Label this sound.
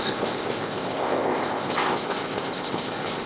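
knife sharpening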